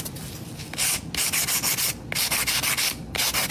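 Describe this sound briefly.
Straight hand nail file rasping against artificial stiletto nail extensions, shaping them in runs of rapid back-and-forth strokes with short pauses between runs.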